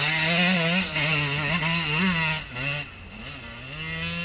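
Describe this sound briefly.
Enduro dirt bikes passing one after another, their engines revving up and down as they ride through.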